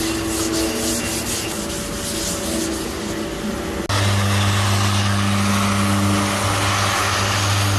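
A car's plastic bumper being sanded to a matte finish before painting. First comes a steady scuffing, rubbing sound. About halfway through there is an abrupt jump to a louder random orbital sander running steadily with a low hum.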